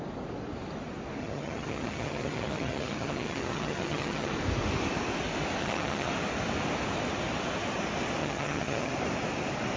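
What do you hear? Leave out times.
Small surf breaking and washing up over wet sand, a steady rushing wash.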